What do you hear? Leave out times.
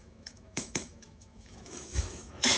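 Toy packaging and plastic toy parts being handled: scattered sharp clicks and snaps, often in quick pairs.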